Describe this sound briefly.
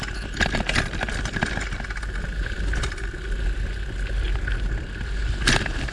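Mountain bike rolling over a dirt and leaf-litter forest trail: a steady low rumble of motion on the bike-mounted microphone, with the tyres and frame giving sharp rattles and knocks over bumps many times along the way.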